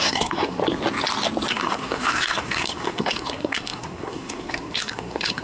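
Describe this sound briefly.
Close-miked eating: wet chewing and lip smacking with many small mouth clicks, as mouthfuls of a soft, stretchy baked dessert are bitten and chewed.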